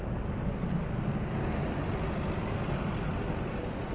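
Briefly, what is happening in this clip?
Outdoor sound at an active forest fire.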